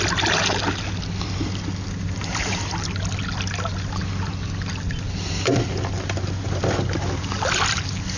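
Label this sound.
boat motor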